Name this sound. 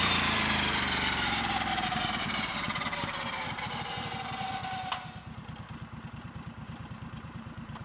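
sawmill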